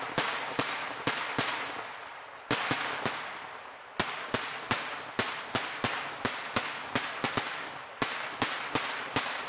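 Daytime fireworks bursting overhead in a rapid series of loud bangs, about three a second, each with an echoing tail. There are short pauses about two, three and a half and seven and a half seconds in.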